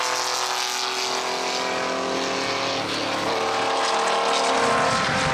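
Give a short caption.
Several historic racing cars passing one after another at racing speed. Their engines climb in pitch and drop again with each gear change.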